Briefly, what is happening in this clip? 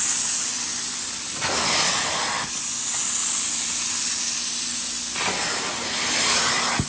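Carpet-cleaning extractor's upholstery tool working over a fabric sofa cushion: a steady suction rush with a low motor hum.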